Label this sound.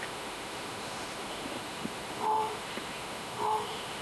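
raven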